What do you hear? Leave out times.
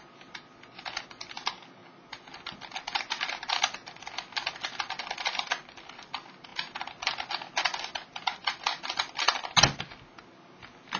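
Plastic Skewb puzzle being turned fast in a speedsolve: rapid, irregular clusters of sharp clicks, like typing, as the corners and centres snap round.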